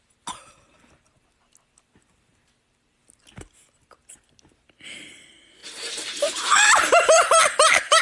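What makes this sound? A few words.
laughter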